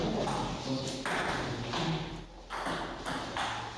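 Celluloid-type table-tennis ball clicking against the table and bats: a string of sharp, irregular taps beginning about a second in, with low voices in the hall.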